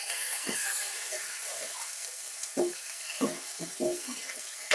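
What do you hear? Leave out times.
Potatoes and drumstick leaves sizzling as they fry in a steel kadhai, with a steel spoon scraping and knocking against the pan as it is stirred.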